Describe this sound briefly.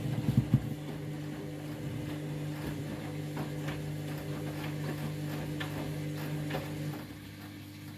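Candy front-loading washing machine on an intermediate spin: the drum spins with a steady motor hum and a few knocks and thumps from the load.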